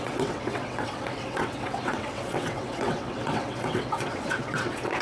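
Small, irregular clicks and taps of hands handling a hard plastic tackle box lid, with a quick run of louder clicks near the end.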